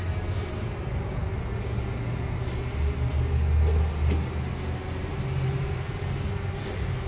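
A steady low rumble that swells around three and a half seconds in, with a faint steady buzz from a drone flying overhead.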